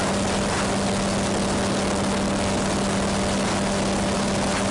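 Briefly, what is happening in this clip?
Engine and pusher propeller of an MTO Sport autogyro droning steadily in cruise flight, a constant hum over a steady rush of air.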